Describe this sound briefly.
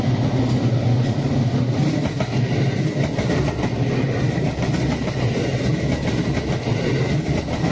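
Series 281 limited-express electric train passing over a level crossing.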